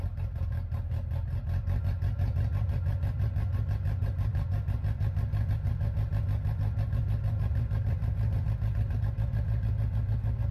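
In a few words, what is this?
boat engine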